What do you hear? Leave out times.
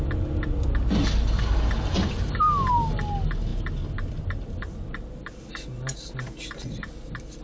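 Inside a car.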